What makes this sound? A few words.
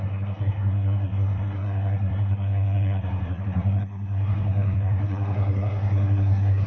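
passenger train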